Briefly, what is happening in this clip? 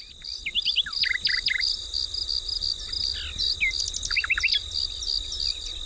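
Outdoor ambience of small birds chirping and calling, with an insect stridulating in long stretches of steady, rapid high pulsing that start and stop abruptly.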